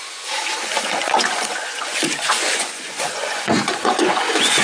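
Knocks and bumps on a small boat's hull as people climb in and push off. A few sharp knocks are spread through, the loudest two near the end.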